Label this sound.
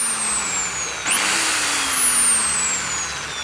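rotary grinder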